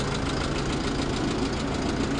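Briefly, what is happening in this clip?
Kia Bongo III truck's diesel engine idling steadily.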